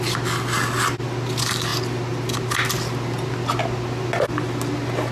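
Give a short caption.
Small kitchen knife chopping salad vegetables (tomato, bell pepper, radish) on a bamboo cutting board: irregular knife cuts and taps on the wood, with a steady low hum underneath.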